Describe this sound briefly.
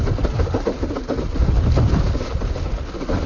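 A rented city bicycle rattling and clattering over a rough dirt-and-grass track, with the wire front basket and frame shaking on every bump and the tyres crunching on the ground.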